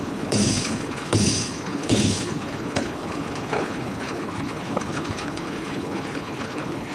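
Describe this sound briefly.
Hammer blows driving a Timken bearing race down into a front hub.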